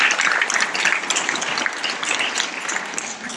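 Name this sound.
applause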